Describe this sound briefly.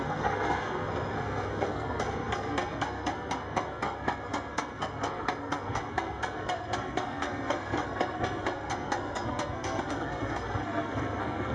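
Hydraulic breaker on a Volvo EC240B excavator hammering rock in a rapid, even series of blows, over the steady drone of diesel engines.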